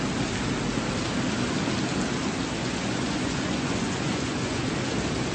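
Heavy rain falling steadily onto a flat concrete rooftop, an even hiss with no breaks.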